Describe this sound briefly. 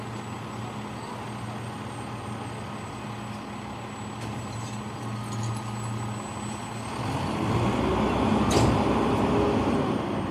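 Rear-loader garbage truck idling.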